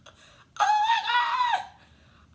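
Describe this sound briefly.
A woman's high-pitched wordless wailing cries of dismay.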